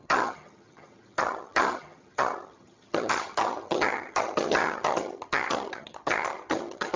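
Slow clap: single hand claps about a second apart that quicken into faster clapping by several people, each clap with a short echo.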